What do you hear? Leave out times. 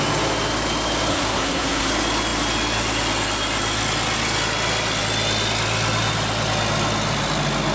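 Ford TW-25's turbocharged six-cylinder diesel running with no exhaust fitted, the turbo outlet open, on a turbo the owner says needs reconditioning.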